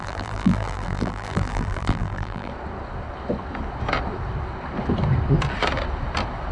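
Water sloshing and splashing around a plastic sit-on-top kayak as a person climbs aboard from shallow water, with several sharp knocks against the hull. Wind rumbles on the microphone underneath.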